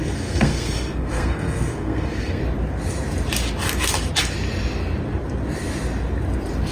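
Thin-bladed knife slicing through a crisp, flour-crusted fried chicken breast on a plastic cutting board: faint crackling cuts, with a few sharper crunches a little past the middle. A light knock comes about half a second in.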